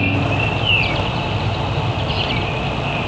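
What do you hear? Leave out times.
Outdoor bird sounds.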